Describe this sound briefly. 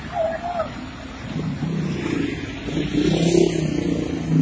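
A vehicle engine running at a roadside.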